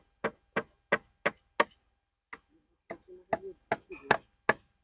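Hammer blows, sharp knocks about three a second, with a pause in the middle and then a less regular run: nails being driven into bamboo for a fence.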